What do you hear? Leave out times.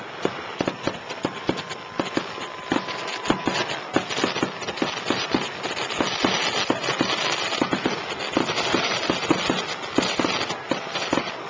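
Fireworks going off in a rapid, irregular barrage.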